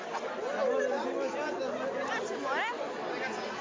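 Chatter of many young voices talking over one another in a crowd of school students, with one voice rising sharply a little before three seconds in.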